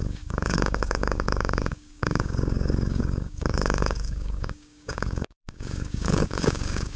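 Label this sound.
cat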